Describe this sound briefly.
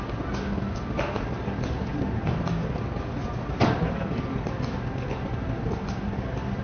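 Sharp heel strikes of honor guards' boots on a marble floor, echoing in a large stone hall over a low steady background.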